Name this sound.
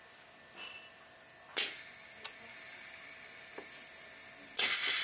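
ventilator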